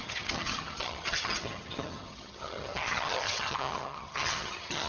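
Footsteps sloshing and splashing through shallow water in a narrow rock-cut tunnel, with irregular knocks and scrapes.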